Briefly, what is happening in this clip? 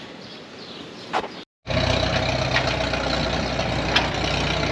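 1941 Farmall M tractor's four-cylinder petrol engine running steadily, with a light regular ticking over its low hum.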